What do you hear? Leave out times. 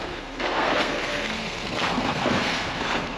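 Seawater splashing and sloshing in a dolphin canal.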